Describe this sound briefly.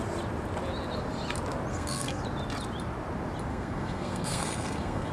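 Spinning reel cranked in short spells as a lure is retrieved, the reel's gears whirring over a steady low background noise.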